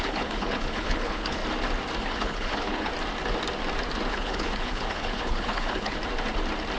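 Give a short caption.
Steady rain falling.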